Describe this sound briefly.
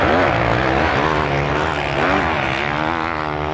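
Several motocross bikes' engines revving, overlapping, their pitch rising and falling again and again as the riders open and close the throttle over the jumps.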